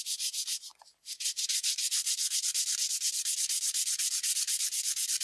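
Folded 800-grit sandpaper rubbed by hand in rapid back-and-forth strokes over a car door molding, a high scratchy hiss with each stroke. It is cutting down a paint run to level the excess paint with the surface. The strokes stop briefly about half a second in, then go on steadily.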